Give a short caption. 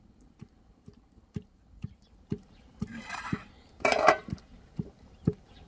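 Wood fire crackling under a cooking pot in irregular sharp snaps.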